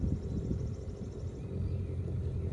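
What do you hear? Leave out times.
Feed truck's engine running as the truck moves slowly along the feed bunk, a steady low sound.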